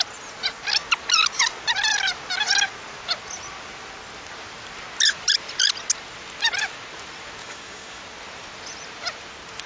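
Birds chirping: a rapid run of short, high squeaky calls over the first three seconds, another cluster a little after five seconds, then only faint background.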